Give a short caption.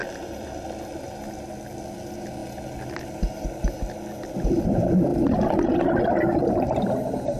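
Scuba diver breathing through a regulator underwater.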